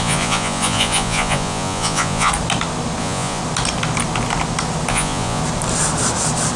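Typing on a computer keyboard: a run of irregular key clicks lasting about five seconds. Near the end the clicks give way to a soft rubbing noise, over a steady low hum.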